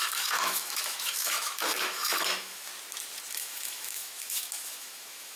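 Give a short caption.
Tools and small objects handled on a workbench.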